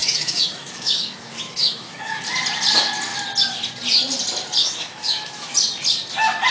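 Plastic snack wrappers rustling and crinkling as they are handled, in short irregular crackles.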